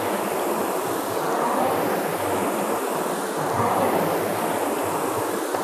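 Concept2 rowing machines' air-resistance flywheel fans whooshing under hard rowing, the rush swelling with each drive about every two seconds at a stroke rate of 28 a minute.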